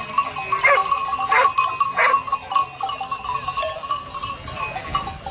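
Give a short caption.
Large flock of domestic sheep bleating over one another, many short calls overlapping, with bells ringing among them.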